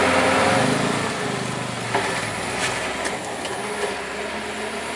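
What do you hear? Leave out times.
Vehicle engines running on the road, a steady mechanical drone with a few pitch glides.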